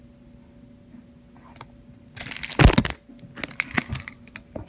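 Packaging being handled: a burst of crinkling and rustling about two and a half seconds in with one loud thump, then scattered clicks and crinkles.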